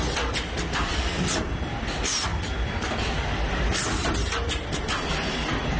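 Vertical form-fill-seal packing machine for cooking oil pouches running: a steady mechanical rumble with frequent irregular clicks and clacks.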